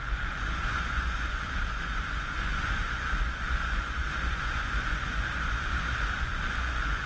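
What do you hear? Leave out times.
Steady wind rush and motorcycle engine drone at highway cruising speed, picked up by a camera on the moving motorcycle, with a deep rumble underneath.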